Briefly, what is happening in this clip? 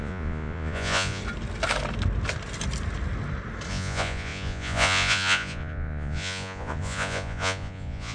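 Shovels scraping into stony dirt and tipping rocks into a steel wheelbarrow, heard as irregular scrapes and clatters over a steady low rumble.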